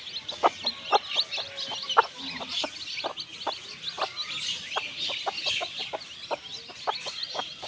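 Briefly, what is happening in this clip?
Chickens clucking in short repeated calls, with chicks peeping in a high, steady twitter.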